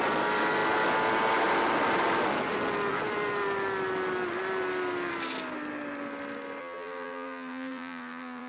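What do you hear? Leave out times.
Sports motorcycle engine heard onboard at high revs.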